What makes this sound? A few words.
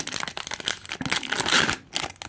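card pack wrapper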